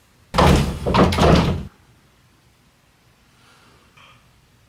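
Bedroom closet doors being pushed shut: a burst of several knocks and bangs lasting about a second and a half.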